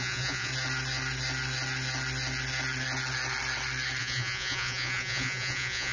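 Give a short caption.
Small AA-battery electric motor and gear train of a Tamiya Flying Seagull display kit running steadily, whirring as its crank drives the seagull's flapping wings.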